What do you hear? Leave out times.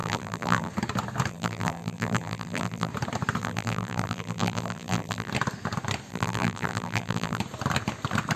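Many basketballs being dribbled at once on a tiled outdoor sport court: a dense, continuous run of overlapping bounces, with no gap between strikes.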